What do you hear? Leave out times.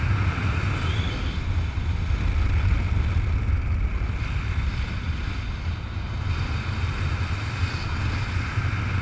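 Airflow of a paraglider in flight buffeting the camera's microphone: a steady low wind rumble.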